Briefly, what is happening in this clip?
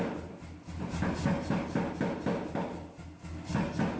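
Power hammer striking a red-hot 1-inch steel bar in quick runs of rapid blows, about five runs with short pauses between, over the steady hum of the hammer's motor, as a 1/2-inch tenon is forged on the bar's end.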